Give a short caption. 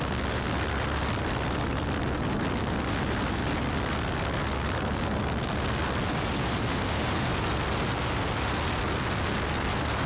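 Beechcraft Bonanza B35's air-cooled flat-six engine and propeller running steadily in flight: a constant low drone under a heavy rush of noise.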